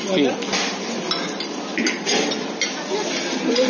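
Spoons and forks clinking and scraping on ceramic plates as several people eat at a table, in scattered irregular clinks, with murmured chatter in the background.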